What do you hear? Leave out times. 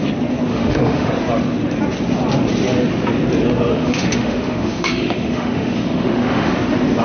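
Stainless steel bowls and chopsticks clinking a few times, sharp separate clinks over a steady murmur of voices in a canteen dining hall.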